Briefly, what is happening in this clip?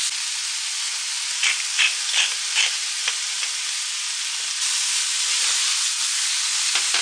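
Sliced onion and meat sizzling in hot oil in a stainless-steel frying pan, stirred with wooden chopsticks that tap against the pan.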